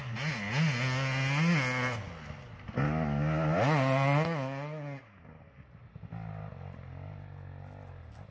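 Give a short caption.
Enduro dirt bike engine revving up and down as it is ridden over rough ground, its pitch rising and falling with the throttle.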